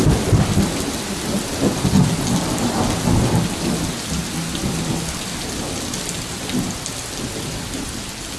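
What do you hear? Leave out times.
Thunder and steady rain.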